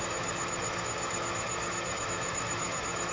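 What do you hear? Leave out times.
Stovetop kettle heating with a growing hiss.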